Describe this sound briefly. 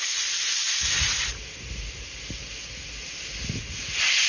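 Hawkins Contura pressure cooker venting steam through its weight-valve pressure regulator: two loud hissing bursts.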